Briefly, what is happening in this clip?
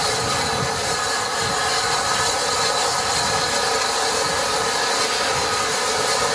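Steam locomotive 34046 Braunton, a rebuilt Bulleid West Country class Pacific, standing and blowing off steam with a steady, loud hiss.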